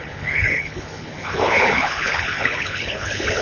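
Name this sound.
crow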